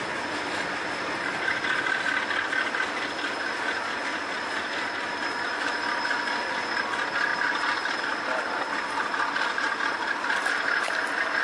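Freight train's loaded gondolas and boxcars rolling past: a steady noise of steel wheels on rail and rattling cars, swelling louder a couple of times.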